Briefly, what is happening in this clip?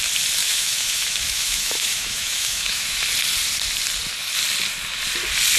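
Chunks of raw venison searing in hot oil in a black steel wok: a steady sizzle with scattered small crackles and pops.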